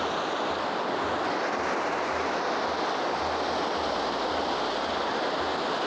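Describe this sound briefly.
Steady roar of rushing water from the Rhine Falls, Europe's largest waterfall.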